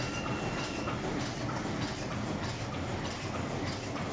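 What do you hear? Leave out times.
High-speed automatic paper cup making machine running, its forming turret and cams giving a rapid, even mechanical clatter at a steady pace.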